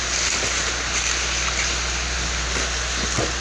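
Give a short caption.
Bubble wrap and plastic packaging crinkling and crackling as it is pulled off by hand, in irregular sharp crackles.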